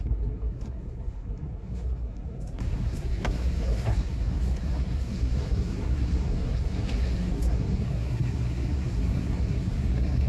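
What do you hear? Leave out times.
A Mitsubishi vehicle's engine and tyres, a steady low rumble heard from inside the cab while driving.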